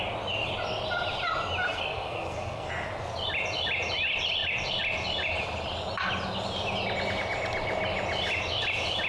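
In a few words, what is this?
wild turkey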